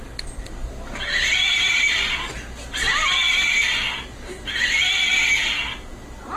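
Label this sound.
cat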